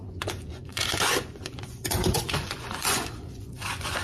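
A packet of dry onion soup mix being slit open with a knife and handled: a few short tearing, crinkling rustles with light clicks in between.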